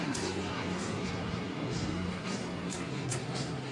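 A few sharp clicks from a lighter and small tools being handled while a lighter flame shrinks heat-shrink tubing over a spliced laptop charger cable. One click comes at the start, another just after, and two more close together near the end, over a steady low hum.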